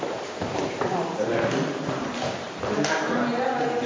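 Indistinct talk of several people in a room, with a couple of sharp knocks, about a second in and near the three-second mark.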